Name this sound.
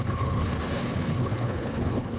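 freight train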